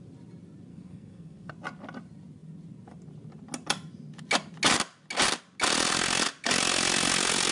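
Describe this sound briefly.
Cordless impact wrench hammering on the centre nut of a scooter's CVT clutch assembly to undo it. A few short bursts come first.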